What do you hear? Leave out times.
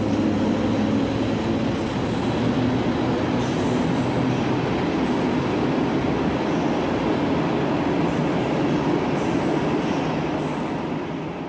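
EP07 electric locomotive pulling a train of passenger coaches out of the station and passing close by: steady running noise of the locomotive and the coach wheels on the rails, with a low hum.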